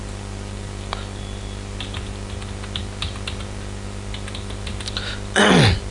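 Computer keyboard typing: faint, scattered key clicks as a word is typed, followed near the end by a short, louder burst of a man's voice.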